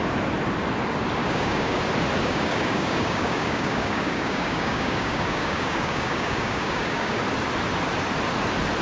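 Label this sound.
ocean surf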